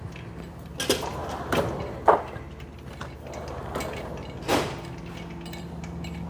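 Steel drawer of a Snap-on rolling tool chest being opened and shut, with wrenches clinking as a half-inch wrench is picked out of it: several separate clanks and clicks, the sharpest a little under two and a half seconds in, over a steady low shop hum.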